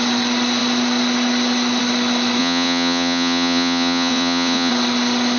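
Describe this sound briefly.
Tool post grinder running, its motor whining steadily over the hiss of the wheel grinding a hardened steel arbor.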